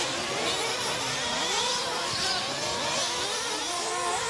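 Several 1/8-scale RC racing trucks' small engines revving and easing off as they race around the track, making many overlapping rising and falling whines.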